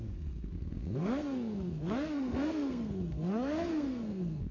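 Motorcycle engine revved repeatedly, its pitch climbing and falling about four times, with a steady low rumble under it.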